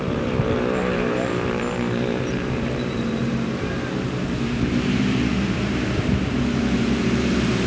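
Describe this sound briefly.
Two 170cc four-stroke racing scooters launching off the drag-strip line.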